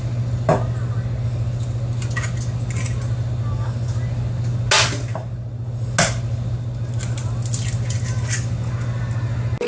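Eggs cracked against the rim of a glass mixing bowl: a few sharp cracks, two close together at the start and two more about five and six seconds in. Under them runs a steady low hum, which gives way near the end to a higher steady hum.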